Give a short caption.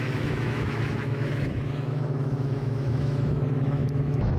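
Electric four-propeller hoverbike (Hoversurf Scorpion-3) hovering, its propellers giving a loud, steady drone with a low hum.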